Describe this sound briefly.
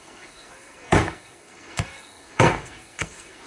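Cleaver chopping cured pig trotters on a chopping board.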